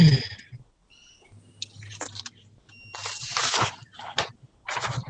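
A woman's breathy sigh, falling in pitch, followed by paper rustling and a few sharp clicks.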